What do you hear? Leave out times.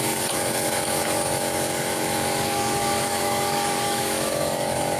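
A 12-volt DC mini pump pressure washer running with a steady whine while its water jet hisses and spatters on a motor scooter.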